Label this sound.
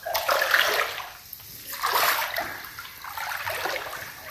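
wading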